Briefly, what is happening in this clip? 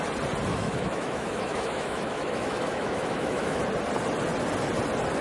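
Rough sea surf: a steady, continuous rush of breaking waves, with no single crash standing out.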